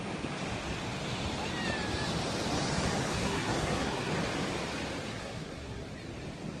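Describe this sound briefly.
Ocean surf breaking on a sandy beach.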